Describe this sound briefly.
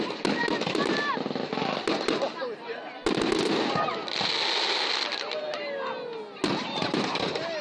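Fireworks display: a continual run of sharp bangs and crackles from aerial shells and rockets bursting overhead.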